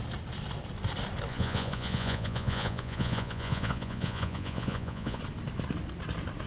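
Hoofbeats of an appaloosa mule loping on dirt: a regular run of dull thuds, about two a second, growing fainter near the end.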